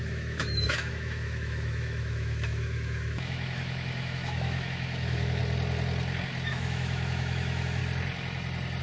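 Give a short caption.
John Deere 4044M compact tractor's diesel engine running steadily while it works the front-loader grapple. Its note and level shift abruptly a few times.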